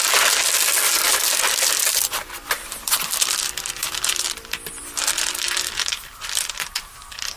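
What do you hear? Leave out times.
Rounded cobble pebbles tipped out of a flexible plastic tub onto a pond liner.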